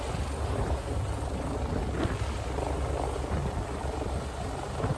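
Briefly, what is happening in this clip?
Air-ambulance rescue helicopter flying low overhead, its rotor and turbine engines making a loud, steady, deep rumble. The rotor downwash buffets the microphone.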